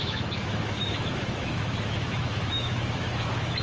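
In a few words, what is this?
bird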